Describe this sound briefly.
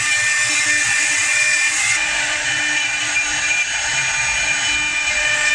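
CNC wood lathe carving a turning square wooden blank: the router spindle runs with a steady high whine over the noise of the bit cutting the wood.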